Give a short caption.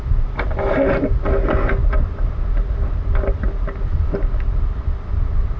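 Wooden toy train engines being handled and set down side by side on a table.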